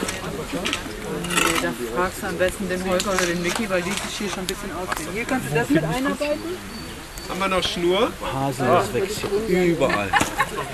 grube louise, digging a hole and conversations